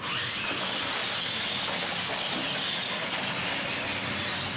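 Two R/C monster trucks launching together off the drag-strip start line and running flat out on dirt. The noise starts suddenly about a quarter second in, then holds as a steady high whine of motors and gears mixed with the hiss of tyres on dirt, easing slightly near the end.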